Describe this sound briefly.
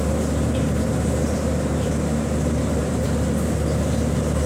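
Steady low background hum with an even rumble, unchanging throughout, with faint scratches of a pen writing on paper over it.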